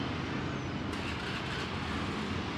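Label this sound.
traffic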